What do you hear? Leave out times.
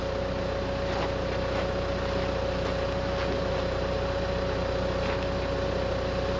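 An engine idling steadily with a constant whine, holding the same pitch throughout. A few faint, short metallic clicks sound over it as a crowbar is worked at a car door.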